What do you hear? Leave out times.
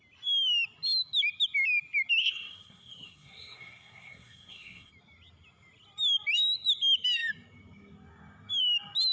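Oriental magpie-robin singing.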